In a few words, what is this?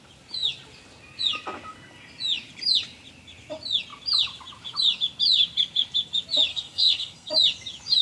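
chickens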